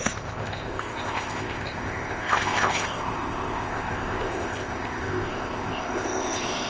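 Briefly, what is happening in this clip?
A hooked carp splashing and swirling at the surface of the water.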